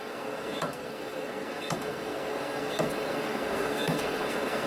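Sunstone capacitive-discharge micro spot welder firing through a copper rolling electrode on thin steel sheet: a sharp snap with each weld pulse, about once a second, four times, over a steady hum.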